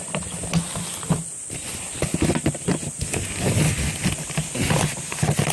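Handling noise close to the microphone on a leaf-littered forest floor: two sharp clicks in the first second, then a run of soft, irregular knocks and rustles.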